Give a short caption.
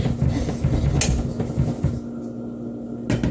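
Clicks and light knocks as the buttons on a Frigidaire electric range's control panel are pressed.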